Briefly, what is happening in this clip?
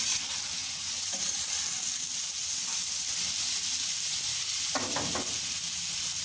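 Minced beef sizzling on a hot tawa griddle, a steady frying hiss as it is spread and stirred with a spatula.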